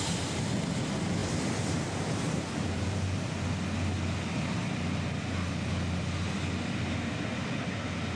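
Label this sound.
train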